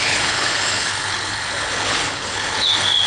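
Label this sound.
bird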